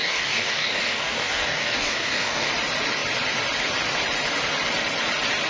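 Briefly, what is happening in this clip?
Band sawmill running, a loud, steady hiss with an even whine.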